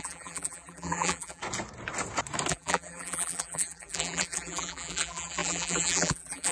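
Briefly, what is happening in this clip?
Gift wrap crinkling and rustling in short, faint, scattered bursts as it is twisted closed and tied with ribbon, with quiet gaps between.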